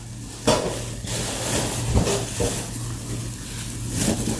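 Soft, irregular rustling from packaging and items being handled and moved about.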